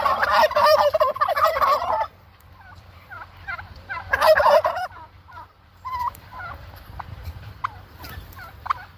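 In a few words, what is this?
turkey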